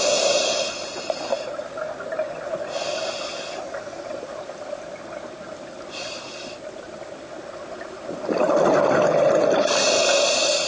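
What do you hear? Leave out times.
Scuba diver breathing underwater through a regulator.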